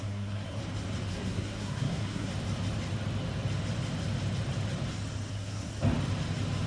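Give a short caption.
Mark VII AquaJet GT-500 rollover car wash spraying water over a car, heard from inside the car: a steady hiss of spray over a constant low hum.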